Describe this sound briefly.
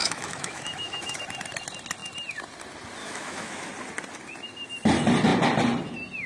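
A flock of young racing pigeons taking off together from a release trailer.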